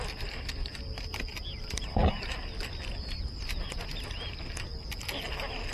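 Steady high insect drone with repeated short bird chirps and scattered small clicks; a single dull knock about two seconds in.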